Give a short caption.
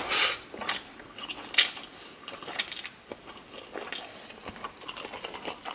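A person eating instant ramen noodles.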